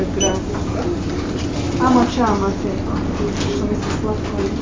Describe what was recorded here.
A smalll supermarket at the harbour with everything for the daily life. People meet and talk to each other, the beep of the scanner at the cash-desk, an employee counting coins